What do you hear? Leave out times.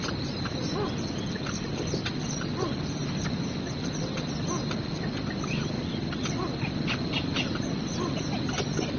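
Insects buzz in one steady high-pitched drone throughout.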